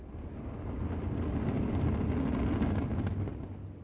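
Controlled-demolition implosion of a high-rise apartment tower (Alfa Serene): a rapid string of sharp cracks from the explosive charges over a deep rumble of the collapsing building, which swells to its loudest one and a half to two and a half seconds in and then fades.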